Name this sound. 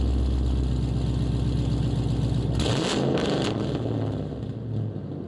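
car engine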